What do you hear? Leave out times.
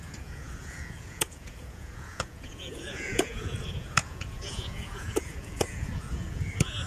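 Football kicks and goalkeeper catches: scattered sharp thuds of the ball being struck and caught, a few of them loud, over a low rumble of wind on the microphone.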